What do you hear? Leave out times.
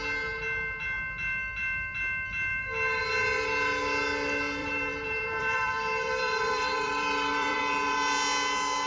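CN freight locomotive's multi-chime air horn sounding several blasts for a grade crossing.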